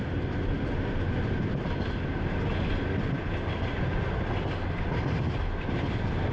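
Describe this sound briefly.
Suburban electric multiple-unit train running at speed, heard from a carriage window: a steady rumble with a low hum and the clickety-clack of wheels over rail joints.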